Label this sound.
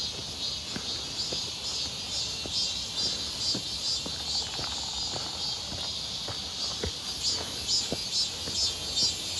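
cicada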